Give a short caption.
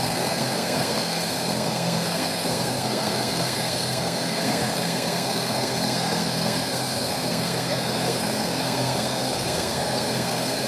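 Bell 427 helicopter's twin turboshaft engines running on the ground during startup with the main rotor turning: a steady high turbine whine over a broad rushing noise, with no rise or fall in loudness.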